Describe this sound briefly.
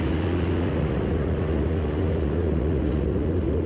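Clipped-wing Piper Cub's Continental C-90 four-cylinder engine and propeller in flight, with wind rushing past. The engine note runs steadily, rising and falling slightly a few times as the plane manoeuvres.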